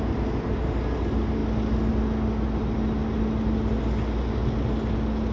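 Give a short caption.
Diesel engine of a DR1A diesel multiple unit running as it approaches at low speed: a steady drone with a held low hum, over a low rumble.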